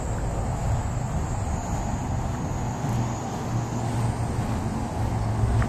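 Insects shrilling steadily in one high, continuous tone, over a low uneven rumble.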